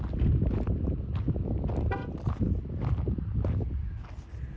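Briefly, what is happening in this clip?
Footsteps on gravel with the knocks and rumble of a hand-held phone being jostled while walking.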